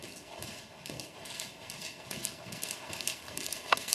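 Horse trotting on sand footing in an indoor arena: soft hoofbeats in a steady rhythm, with one short, sharper sound just before the end.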